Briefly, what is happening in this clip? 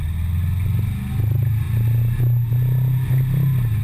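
Suzuki GS 500 E's air-cooled parallel-twin engine running while the motorcycle is ridden through city streets, its pitch rising and falling with the throttle.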